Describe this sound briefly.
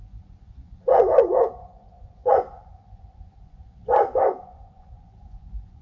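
Dog barking in short bouts of one or two barks, five bouts in all, over a low steady hum.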